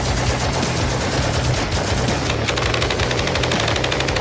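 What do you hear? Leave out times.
M60 machine gun firing long automatic bursts.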